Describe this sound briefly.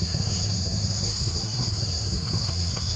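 Steady, unbroken high-pitched drone of forest insects, with a low rumble underneath.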